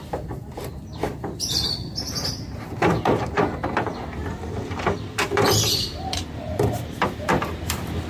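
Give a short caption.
Irregular clicks and taps as a screwdriver works at the front grille and headlight trim of a Suzuki Carry van.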